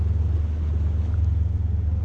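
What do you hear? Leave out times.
Wind rumbling steadily on the microphone over waves washing against rocks along the shore.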